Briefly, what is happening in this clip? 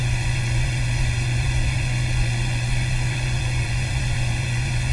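Steady low electrical hum with an even hiss underneath: the background noise of the recording microphone.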